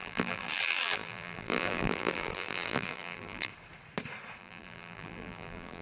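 Consumer fireworks: a hissing whoosh about a second in, among a string of sharp pops and cracks, about seven of them over the first four seconds.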